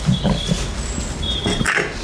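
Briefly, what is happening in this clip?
A few separate sharp clicks and knocks from brake pads being seated in a motorcycle front brake caliper and parts being handled on a workbench.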